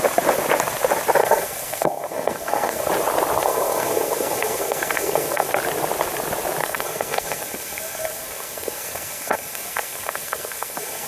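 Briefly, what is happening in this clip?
Bubbling, gurgling water with scattered small crackles, heard through a camera housing submerged in a shallow freshwater pond.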